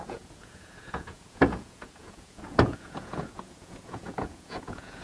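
Irregular faint clicks and knocks of hard plastic as hands work a Ford F-150's loosened headlight housing out of its mount. The loudest knocks come a little under two seconds in and about three seconds in.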